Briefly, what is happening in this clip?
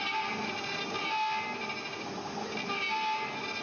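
CNC router spindle whining at high speed as a V-shaped engraving bit cuts grooves into MDF, with the cutting noise rising and falling as the bit moves through the board.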